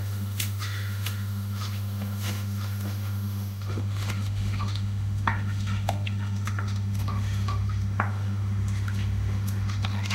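Wooden spoon stirring chunky tomato soup with fresh basil in an enamelled cast-iron pot: soft squelches and light clicks of the spoon against the pot, over a steady low hum.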